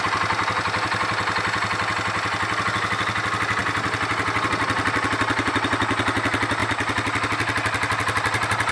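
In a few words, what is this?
ATV engine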